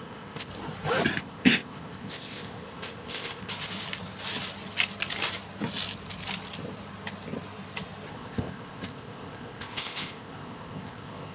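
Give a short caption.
A stiff plastic sachet crinkling and crackling in the hands as it is squeezed and shaken to empty it into a plastic bowl.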